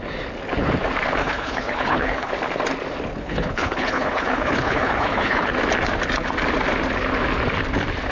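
Mountain bike rolling fast downhill on a dirt and loose-gravel trail: steady tyre noise over stones and wind rush, dotted with clicks and rattles. The noise dips briefly near the end.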